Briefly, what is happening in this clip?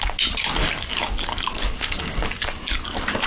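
Close-miked chewing and lip-smacking of handfuls of rice and chicken stew eaten by hand, with crunchy bites now and then and a few louder bites later on.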